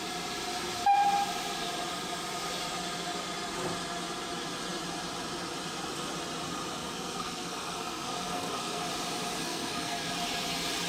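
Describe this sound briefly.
BR Standard Class 5MT steam locomotive 73156 hissing steam steadily as it moves slowly alongside.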